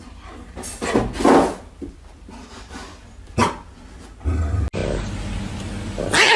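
A dog gives a gruff bark about a second in, then a short, sharp one about three and a half seconds in.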